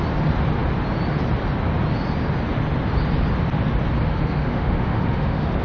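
A Y class diesel shunter running as it pushes a set of passenger carriages: a steady low rumble.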